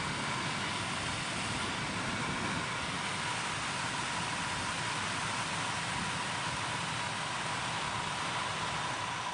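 Suzuki Grand Vitara heater blower motor and fan running at high speed: a steady rush of air with a steady whine. The motor has just been rebuilt with a new commutator and brushes.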